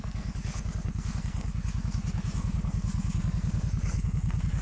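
Quad bike (ATV) engine running with a steady, rapid low throb that grows slowly louder.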